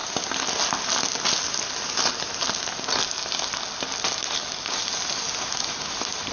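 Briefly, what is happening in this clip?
Aubergine wedges coated in miso and olive oil sizzling and frying in hot oil in a frying pan.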